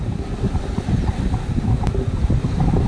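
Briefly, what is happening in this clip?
Wind buffeting the microphone, a rough, uneven rumble.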